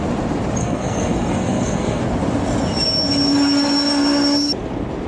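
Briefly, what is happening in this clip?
Diesel locomotive hauling a train of tank cars past, a steady rumble of engine and rolling wheels.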